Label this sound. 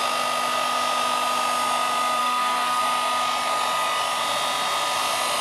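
hot-air blower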